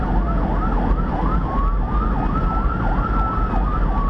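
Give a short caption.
Emergency vehicle siren sounding a fast yelp over the rumble of engine and road noise.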